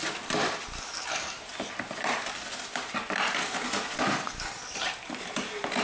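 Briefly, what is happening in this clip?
Boxer dog chewing and tearing at a cardboard box: irregular crackles and snaps of cardboard ripping and crunching in its teeth.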